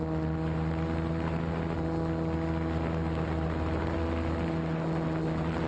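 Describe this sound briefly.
DJI F450 quadcopter's brushless motors and Graupner 10x5 propellers buzzing in flight, heard from a GoPro mounted on its frame.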